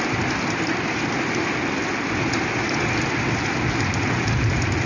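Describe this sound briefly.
Steady rain falling at night, with many individual close drops ticking sharply over the even hiss of the downpour.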